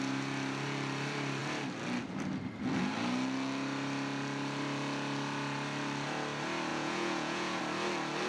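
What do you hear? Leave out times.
Chevrolet street 4x4 pickup's engine held at full throttle under load as it pulls a weight-transfer sled across dirt, the note staying at a steady pitch.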